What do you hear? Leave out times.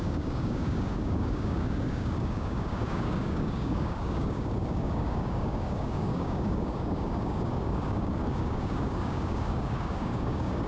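Steady rush of wind and road noise from a moving car, with wind buffeting the microphone.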